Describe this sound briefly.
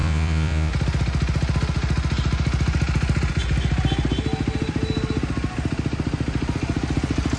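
KTM motorcycle with its exhaust silencer opened up, running with a loud, steady low rumble.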